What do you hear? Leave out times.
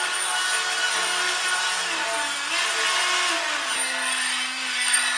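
Cordless angle grinder fitted with an abrasive cone, grinding the inside of a steel pipe to smooth out burr-bit marks.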